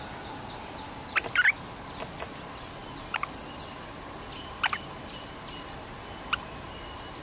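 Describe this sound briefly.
Bulbuls (นกดอกแตง) calling at a decoy cage.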